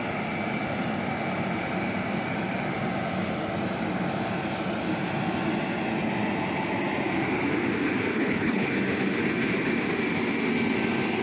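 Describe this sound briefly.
Cat 160K motor grader's diesel engine running steadily under load while its blade scrapes and spreads gravelly soil. The sound grows gradually louder as the grader draws near.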